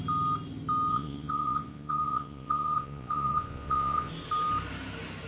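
Dell Vostro 2520 laptop giving its power-on beep code: eight short beeps at one steady pitch, evenly spaced a little over half a second apart, while the screen stays blank. The eight-beep code is one that the technician ties to a faulty screen, processor or display cable.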